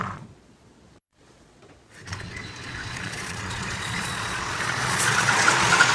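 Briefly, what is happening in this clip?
HO scale model train running around the layout: a steady low motor hum with wheel and track noise.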